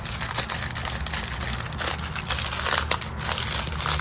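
Tea packaging crinkling and rustling in uneven bursts as someone handles it, trying to open a tea box and its wrapped tea bag with one hand.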